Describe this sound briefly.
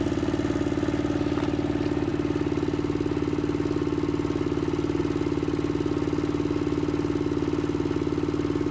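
Dongfeng single-cylinder diesel engine running steadily, driving a circular saw.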